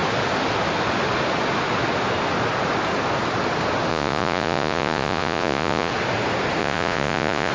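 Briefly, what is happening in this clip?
Steady rushing of flowing river water.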